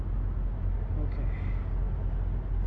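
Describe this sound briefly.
Loud, steady low rumble of idling diesel truck engines, with a rushing hiss over it.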